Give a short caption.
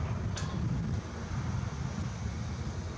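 Volvo tracked excavator demolishing a wooden building: a steady low diesel rumble.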